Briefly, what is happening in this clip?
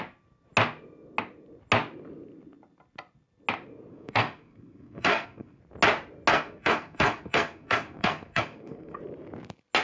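Ball-peen hammer striking a steel pin punch to drive rusted roll pins out of a Porsche G50 pedal cluster held in vise grips.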